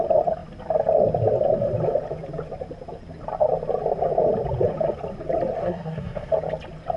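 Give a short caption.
Underwater sound of a scuba diver's regulator.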